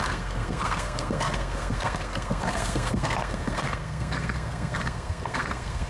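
Hoofbeats of a ridden grey horse moving briskly around a dirt arena: a quick, uneven run of thuds and clicks.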